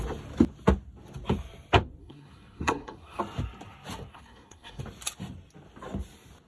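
Irregular knocks and bumps on a boat's fiberglass floor, one or two a second with a few louder ones, from footsteps and handling around an open floor hatch.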